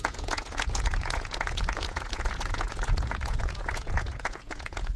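Audience applause: many people clapping at once, thinning out near the end.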